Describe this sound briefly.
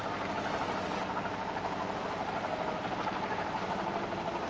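A boat's engine running steadily under way, a constant hum with a faint rushing noise behind it.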